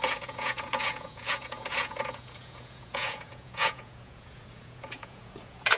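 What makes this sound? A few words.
engine reassembly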